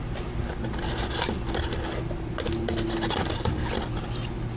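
A trading card in a soft plastic sleeve being handled and slid into a rigid plastic top loader: light scraping and rustling of plastic with a few sharp clicks, the two loudest about two-thirds of the way in, over a low steady hum.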